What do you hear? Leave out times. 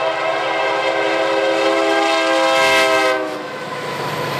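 Union Pacific 4014 "Big Boy" steam locomotive sounding its chime whistle.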